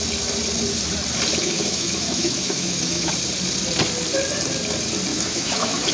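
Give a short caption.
Kitchen tap running steadily into a stainless steel sink, the stream splashing onto red grapes being rinsed.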